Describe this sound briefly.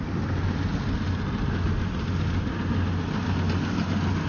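Rice combine harvester running steadily as it cuts and threshes.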